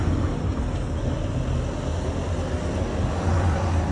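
Steady low rumble of vehicle traffic, with no separate events standing out.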